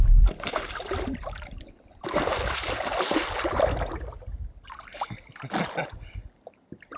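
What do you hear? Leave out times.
A hooked bowfin thrashing at the surface beside a kayak: about five separate bursts of splashing with pauses between them.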